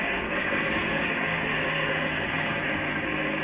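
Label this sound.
car engine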